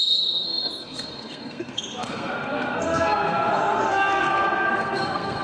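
Indoor futsal match: a referee's whistle blows at kick-off, then the ball thuds on the wooden court while voices call out, all echoing in the sports hall.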